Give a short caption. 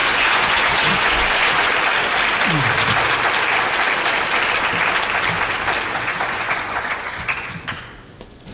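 Concert hall audience applauding.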